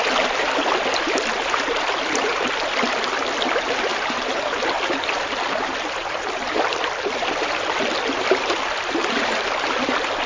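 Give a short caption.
Steady hiss of running river water.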